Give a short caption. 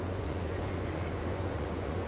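Electroputere LDE2100 (class 60) Sulzer diesel locomotive pulling into the station with a passenger train, its engine running steadily.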